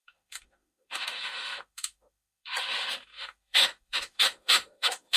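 Scraping and handling noises as bolts are fitted into a small engine, followed near the end by a run of six sharp clicks, about three a second.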